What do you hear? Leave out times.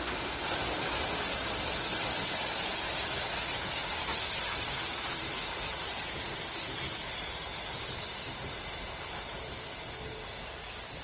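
Soviet L-class 2-10-0 steam locomotive L-2057 hauling a passenger train past.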